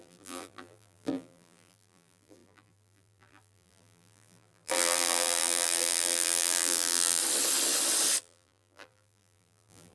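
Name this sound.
power tool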